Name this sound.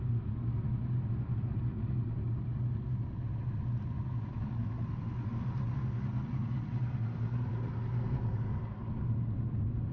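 boat engine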